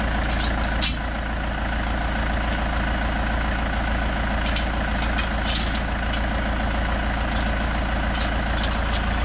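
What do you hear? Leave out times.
Compact tractor's diesel engine running steadily, with light metallic clinks.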